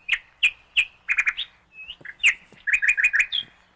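Young birds chirping in many short, high calls, some in quick runs of three or four: fledglings chirping frantically in alarm.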